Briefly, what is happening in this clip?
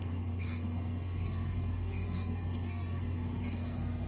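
Diesel locomotive of a stopped passenger train idling with a steady low hum.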